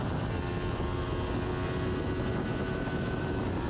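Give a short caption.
Heavy wind rush over an onboard camera microphone at racing speed, with the Kawasaki Ninja 400's parallel-twin engine running hard underneath it; the engine's note rises and falls faintly in places.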